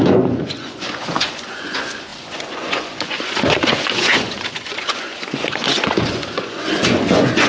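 Potted plants being pulled out of a dumpster: leaves rustling and plastic nursery pots knocking and clattering, with scattered sharp clicks and three louder rustling bursts.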